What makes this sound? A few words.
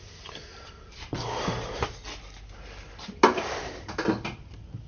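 screen printing press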